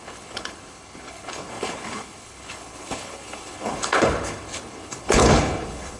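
Front door of a Mercedes-Benz W124 swung shut with a loud slam about five seconds in, after a lighter knock a second earlier. A few small clicks come before it and near the end.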